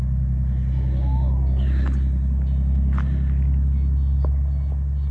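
An engine running steadily with a low, even hum, with a few faint clicks over it.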